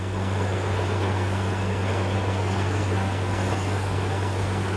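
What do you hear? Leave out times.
Truck-mounted borewell drilling rig running steadily while drilling, its engine and air compressor giving a loud, constant low drone.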